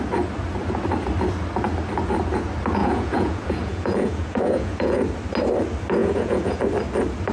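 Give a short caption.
Stone pestle mashing and grinding cooked mango pulp in a stone mortar.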